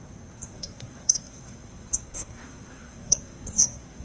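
Marker squeaking on a glass lightboard as numbers are written: a dozen or so short, high squeaks at irregular intervals, some sliding in pitch.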